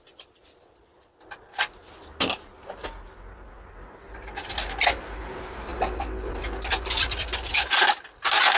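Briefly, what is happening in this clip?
Hand work on plastic PVC pipe.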